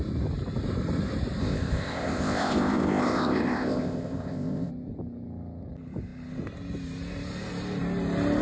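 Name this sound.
truck engine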